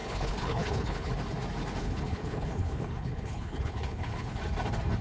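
Tunnel car-wash brushes scrubbing over the windshield and body, heard from inside the car as a loud, steady low rumble with a wash of swishing noise.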